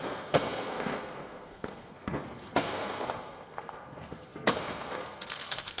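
Fireworks bursting overhead: sharp bangs a second or two apart, each trailing off over about a second. A quick run of crackles comes about five seconds in.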